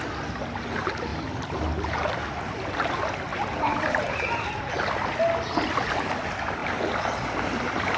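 Sloshing and splashing of people wading through knee-deep floodwater, an irregular watery churn with small splashes throughout.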